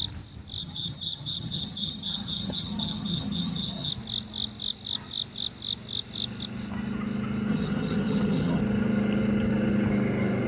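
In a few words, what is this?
insect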